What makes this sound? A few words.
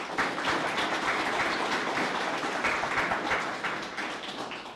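applause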